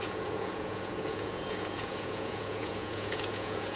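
Chopped onion, green chilies and curry leaves sizzling steadily in hot mustard oil in a kadhai as they are stirred with a silicone spatula, over a steady low hum.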